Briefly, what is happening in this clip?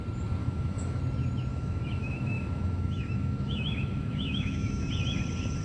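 Wild songbirds singing.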